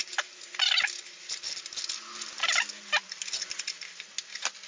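Ratchet wrench turning the centre bolt of a three-jaw gear puller to draw a splined ring off a gearbox shaft: two short runs of ratchet clicking, about a second in and near three seconds, with a few single metal clicks between.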